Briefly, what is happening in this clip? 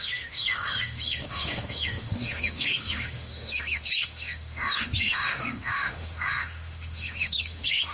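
A flock of caged budgerigars chirping and chattering, many short quick calls overlapping.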